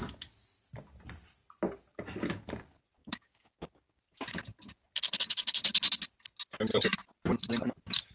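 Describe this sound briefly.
Socket ratchet clicking in six short runs of rapid ticks while bolts are undone on an engine's housing, with a few short knocks of tools and metal parts in between.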